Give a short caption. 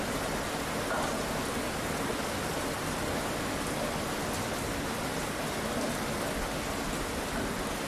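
Steady rain falling: an even hiss with occasional slightly louder drops.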